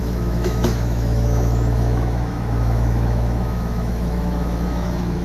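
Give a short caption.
Yanmar SV40 mini excavator's diesel engine running steadily under work.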